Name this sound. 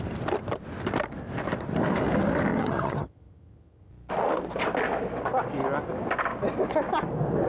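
skateboard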